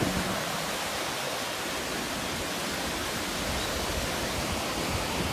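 Small Lake Michigan waves washing up onto a sandy shore: a steady rushing hiss of surf, louder at the very start and easing within the first half second.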